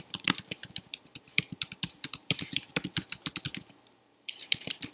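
Typing on a computer keyboard: a quick, uneven run of key clicks, with a short pause about four seconds in before the typing resumes.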